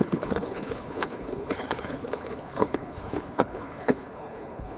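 A car's heater blower motor and its housing being handled under the dashboard: a series of sharp clicks and knocks, the loudest near the middle and towards the end, with short squeaks between them.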